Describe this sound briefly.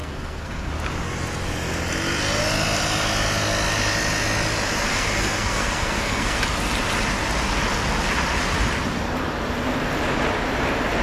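Ride noise while cycling on a rainy road: wind rumbling on the microphone along with passing road traffic.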